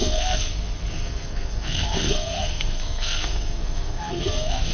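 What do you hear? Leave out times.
Forest ambience.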